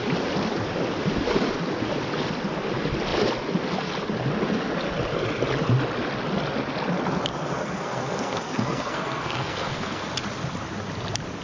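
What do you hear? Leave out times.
Shallow creek water rushing and rippling over rocks, a steady rush.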